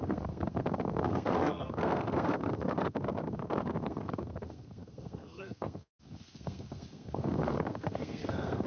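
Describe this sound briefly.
Strong gusting wind buffeting a phone microphone on the open deck of a power catamaran under way, with water rushing and splashing along the hull.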